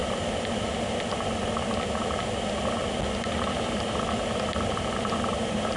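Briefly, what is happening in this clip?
Steady road and engine noise of a moving car, with a constant hum and faint scattered ticks.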